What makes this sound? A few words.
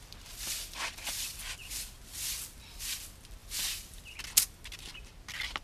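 broom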